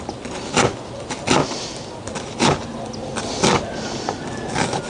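A kitchen knife dicing onion on a plastic cutting board: soft, separate knocks of the blade on the board, about one a second.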